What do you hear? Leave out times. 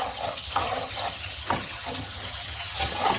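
Chopped onions sizzling as they fry in a nonstick pan, stirred with a metal spatula that clacks sharply against the pan several times.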